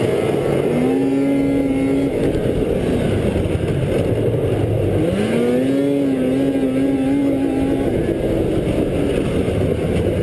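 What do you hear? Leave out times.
Race snowmobile engine heard close up from the rider's helmet at speed, rising in pitch as it accelerates and falling back again, several times over.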